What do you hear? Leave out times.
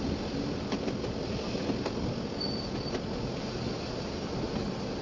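Railway passenger coach running on the rails, heard from on board.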